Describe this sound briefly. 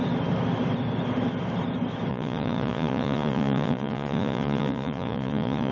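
Steady in-cab drone of a semi truck cruising at highway speed: low diesel engine hum under continuous tyre and road noise.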